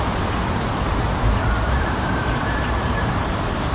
Foley, Village, Birds, Ruster
Bird, Birds, Distant, Nature, Ruster, Soundscape, Village